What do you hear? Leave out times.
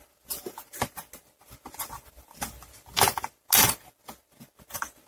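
Knife blade prying and scraping at the small plastic hinge cap on a JIE-STAR Air Musha X9 drone's propeller arm: scattered light clicks and scrapes.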